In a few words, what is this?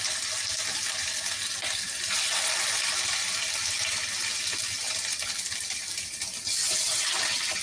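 frying pan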